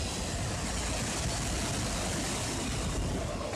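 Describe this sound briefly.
Freight train of autorack cars rolling past close by, steel wheels running on the rails with a steady, loud clatter and rumble.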